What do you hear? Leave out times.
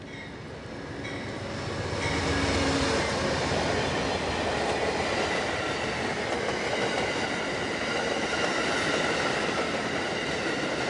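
Amtrak passenger train passing close by.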